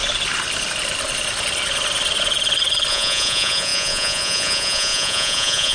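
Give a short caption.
Night-time animal calls.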